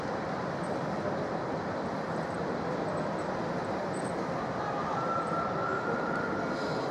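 Steady din of a busy exhibition hall. A thin whine comes in about four seconds in, rises slightly in pitch and fades near the end: the hydraulic pump of the radio-controlled Liebherr crawler loader as it raises its blade.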